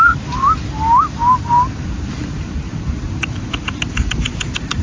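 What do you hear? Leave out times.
Shiba Inu whining in excitement: a run of short, high, rising squeaks in quick clusters.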